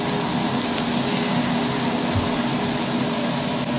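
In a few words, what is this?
sizzling food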